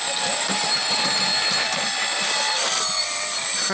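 Hydraulic pump of a 1/14-scale RC4WD 797F mining dump truck running, a steady high whine over mechanical clatter, then a few sharp clunks near the end.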